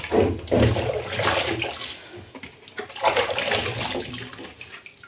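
Water splashing and sloshing as dishes are washed by hand in a kitchen sink, in irregular bursts that fade out near the end.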